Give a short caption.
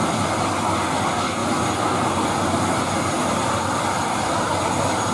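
ATR 72-600 turboprop engine running steadily on the ground: a constant rush with a high, even whine.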